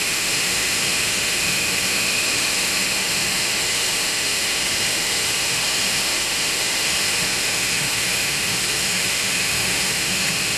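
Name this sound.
lathe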